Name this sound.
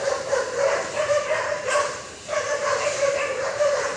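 dog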